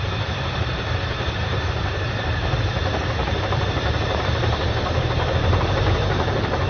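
Narrow-gauge steam locomotive running along the line at a distance, a steady sound that grows slowly louder as it approaches.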